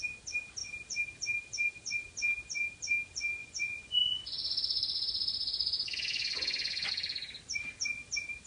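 A songbird singing in phrases: a high trill, then a run of even chirps about three a second, another high trill and a warbling passage, and more chirps near the end.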